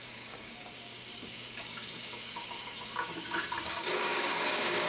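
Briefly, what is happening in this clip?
Water running from an Anzzi single-handle pull-down kitchen faucet into a stainless steel sink.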